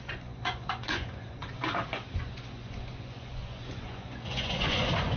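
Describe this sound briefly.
Charcoal kettle grill: a few scattered metal clanks.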